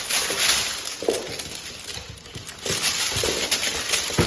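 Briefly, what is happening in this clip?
Puppies' paws and claws pattering and skittering on a wood floor as they jump and scramble at play, a scatter of light taps and knocks throughout.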